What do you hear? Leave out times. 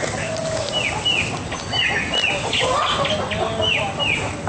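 Small birds chirping in quick, short repeated notes.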